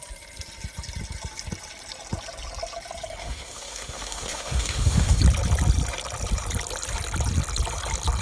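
Water poured from a bottle into a Jetboil stove's cooking cup, a steady trickling fill, with a low rumble rising from about four and a half seconds in. It stops abruptly near the end.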